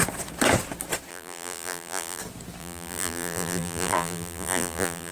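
Hands opening and handling a small cardboard toy box: scattered light taps and clicks, with one sharp knock about half a second in.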